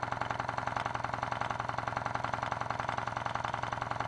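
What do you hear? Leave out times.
A homemade drink-can Stirling engine fired by an alcohol burner, running fast and steadily with a rapid, even rattle from its moving parts.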